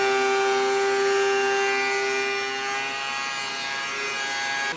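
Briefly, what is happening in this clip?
DeWalt benchtop thickness planer running with a steady whine as a board is fed through on a test pass, its feed rollers freshly cleaned.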